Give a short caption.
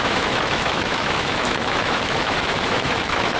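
Steady rain in thick drops falling on a camping tarp, a constant hiss.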